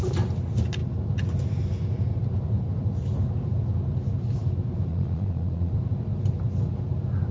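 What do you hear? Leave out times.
Steady low rumble in the background, with a few light clicks and rustles as a clock radio's circuit boards are handled and turned over.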